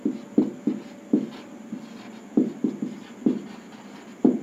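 Marker pen writing on a whiteboard: short strokes in irregular clusters, a few per second, with brief pauses between letters.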